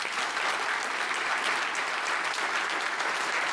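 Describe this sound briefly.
Audience applauding.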